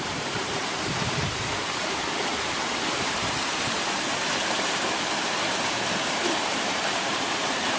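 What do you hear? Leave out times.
A small stream in spate after heavy rain, rushing and churning steadily.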